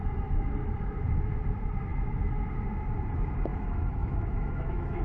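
Hyderabad Metro electric train (Hyundai Rotem multiple unit) running at speed, heard from inside the car: a steady rumble of wheels on rail with a constant whine over it.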